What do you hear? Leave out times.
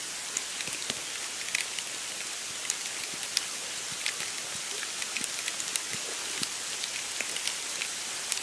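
Wet snow falling steadily onto dead reeds, bare branches and a wooden boardwalk, as a soft pattering hiss dotted with many small drips and ticks.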